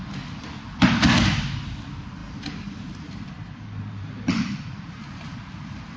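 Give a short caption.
Aikido breakfall on the mat: a few quick footfalls.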